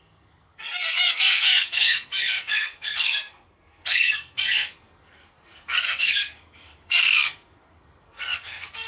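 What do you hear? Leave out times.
Parakeets giving harsh, rasping screeches in quick runs of several calls, with short pauses between the bouts.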